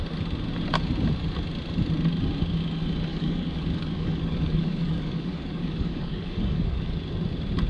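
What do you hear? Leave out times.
Wind buffeting a handlebar-mounted action camera's microphone as a road bike rolls down a concrete driveway, a steady low rumble with tyre noise and a few faint clicks.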